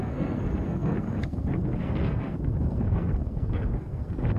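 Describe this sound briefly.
Wind buffeting the microphone: a loud, steady low rumble of gusts.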